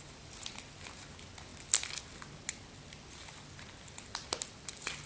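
Clear glitter slime made from Elmer's glue being squeezed and stretched between the hands, giving scattered sticky clicks and crackles, with one sharper pop about two seconds in.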